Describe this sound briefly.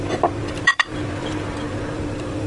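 A spoon clinking and scraping against a steel pot of rice, and dishes knocking on a ceramic plate as food is served: scattered sharp clinks.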